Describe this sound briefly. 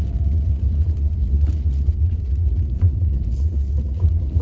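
Car driving slowly over a wet gravel road, heard from inside the cabin: a steady low rumble of tyres and engine, with scattered small irregular ticks and clicks.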